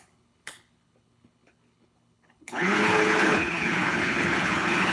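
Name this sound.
blender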